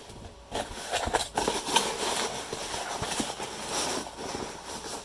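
Cardboard shipping box handled and opened by hand, its flaps bending and rubbing, while fingers dig through packing peanuts. It makes an irregular run of light knocks and rustles that starts about half a second in.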